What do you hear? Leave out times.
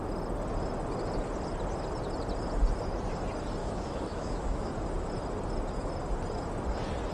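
Crickets chirring in a steady pulsing trill over a broad, even hiss of distant road traffic below, with scattered low thumps.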